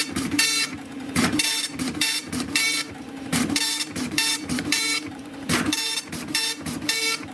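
Tandy DMP-250 (Citizen GSX-140) 24-pin dot-matrix printer printing a color graphic with a four-color ribbon. The print head buzzes in short passes, about two a second, with brief gaps between them.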